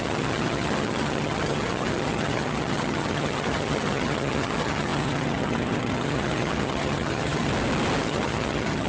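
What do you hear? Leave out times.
Steady loud rush of air over a camera riding on a model motor glider's wing in flight: an even roar of wind noise on the microphone.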